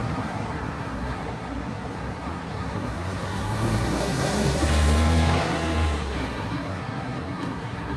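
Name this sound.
car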